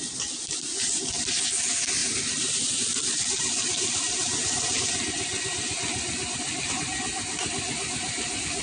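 Nimto vibration plate running under a person's weight: a steady, fast low buzzing rattle. Rustling and a few knocks from a handheld phone brushing against clothing come about one and a half seconds in.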